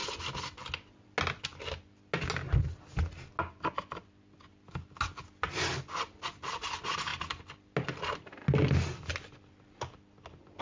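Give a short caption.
Power drill-driver running in short bursts, backing screws out of an old Makita 9069 angle grinder's gear housing, with clinks and knocks of metal parts being handled in between.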